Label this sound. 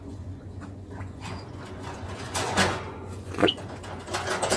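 birdcage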